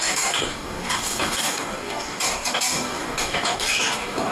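Silicone spatula scraping thick whipped egg-yolk foam out of a steel mixing bowl, with the bowl clinking against the rim of a steel pot: an uneven run of short scrapes and knocks.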